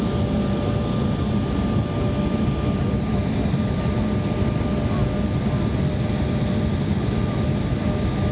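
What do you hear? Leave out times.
Cabin noise inside an Embraer 170 airliner on approach: a steady low rumble and rush of air from its General Electric CF34 turbofan engines, with a thin steady whine.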